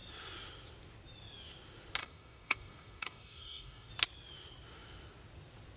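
Four sharp clicks as an antler tine pressure-flakes the edge of a stone arrowhead, small flakes snapping off; they fall between about one and a half and four seconds in, the last the loudest. Birds chirp faintly in the background.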